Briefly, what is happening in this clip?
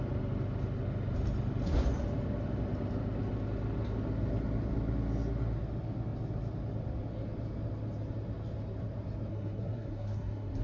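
Mercedes-Benz Citaro O530 city bus heard from inside the cabin, its engine running with a steady hum.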